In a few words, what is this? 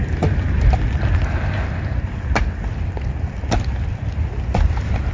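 knocks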